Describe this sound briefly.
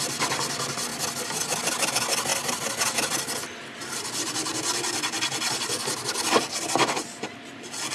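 A cloth rag rubbing over a wooden board.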